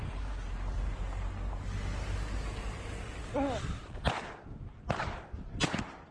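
Rumble of a moving vehicle with wind on the microphone, then a short shout and three shotgun shots in quick succession, about four, five and five and a half seconds in.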